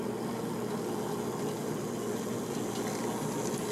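HO scale Varney Little Joe steam switcher model running at low speed on the track, its small electric motor and gearing giving a steady hum.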